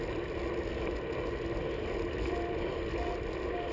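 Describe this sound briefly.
Steady rush of wind and road noise on a camera mounted to the handlebars of a road bike riding at speed, with a few faint clicks scattered through.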